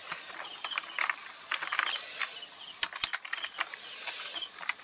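Computer keyboard typing: a run of irregular key clicks, two of them sharper about three seconds in. Crickets chirp steadily in the background throughout.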